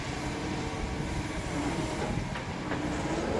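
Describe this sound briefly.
Construction machinery engine running steadily.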